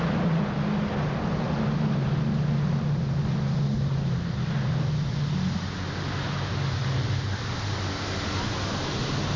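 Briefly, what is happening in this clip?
Yamaha jet ski engine running hard at planing speed, a loud steady drone over the rush of water spray.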